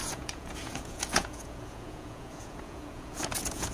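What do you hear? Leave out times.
A paper instruction leaflet rustling and crinkling as it is handled, unfolded and turned over, in several short bursts.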